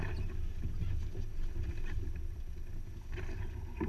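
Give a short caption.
An off-road 4x4 driving slowly over a rutted, muddy forest track: a steady low engine and drivetrain rumble, with knocks and rattles from the body and suspension as it lurches over the ruts.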